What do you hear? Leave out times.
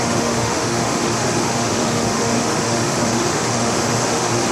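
Oscillating lawn sprinkler spraying water, a steady hiss over a low steady hum.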